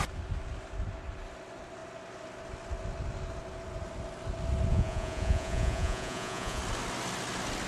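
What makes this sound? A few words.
tractor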